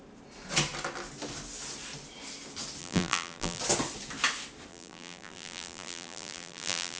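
Scattered knocks and clunks with handling noise as a boxed car seat is unpacked, the sharpest knock about two and a half seconds in, then a quieter stretch.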